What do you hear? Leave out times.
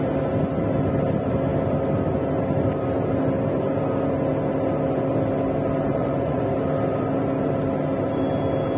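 Putzmeister 49 m truck-mounted concrete pump running steadily, its engine and hydraulic system giving a constant drone with a steady hum.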